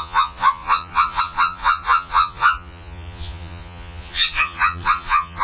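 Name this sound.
honking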